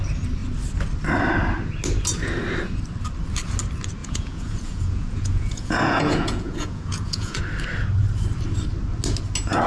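Side cutters snipping and prying small components off an extruded aluminium heatsink strip: a few sharp metallic clicks a second or two apart, with short scraping sounds between them.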